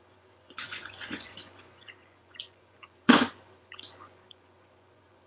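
Scattered small wet clicks and mouth sounds close to the microphone, with one short, loud rush of noise about three seconds in.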